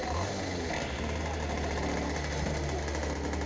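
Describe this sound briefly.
TM two-stroke kart engine idling steadily while the kart stands still.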